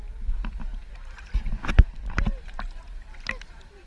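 Lagoon water sloshing and lapping against an action camera held at the surface, with low rumble and a cluster of sharp splashes around the middle. Far-off voices of other swimmers.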